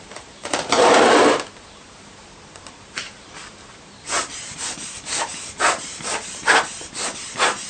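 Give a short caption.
A metal moulding flask half packed with greensand being handled on a board.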